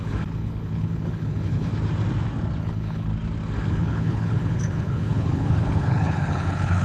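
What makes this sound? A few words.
SUV engine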